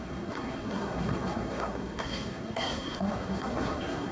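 Wire whisk stirring a thick mixture of mashed banana, sugar and softened butter in a glass bowl: a soft repeated scraping, with two light clinks of the whisk against the glass about three seconds in.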